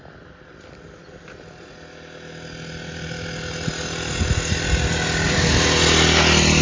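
A vehicle engine running with a steady pitch. It is faint at first, grows steadily louder from about two and a half seconds in, and cuts off abruptly at the end.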